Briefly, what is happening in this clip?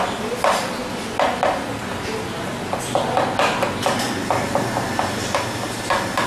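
Coconut cream boiling in a pan, with irregular sharp pops and clicks as a spatula breaks up curry paste and stirs it in.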